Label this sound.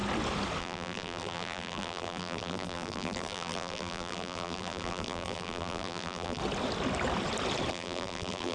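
river water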